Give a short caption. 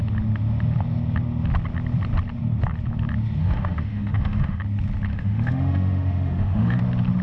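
Sea-Doo personal watercraft engine running hard at speed, its pitch dipping and rising several times as the throttle changes. Sharp thumps and splashes come as the hull hits the chop.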